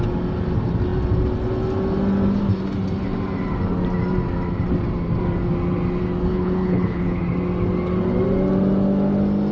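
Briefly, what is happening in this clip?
Mazda Miata's four-cylinder engine running under load at track speed, heard from inside the cabin.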